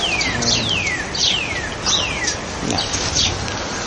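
A bird singing a run of clear whistled notes, each sliding down in pitch, repeated about three times every two seconds.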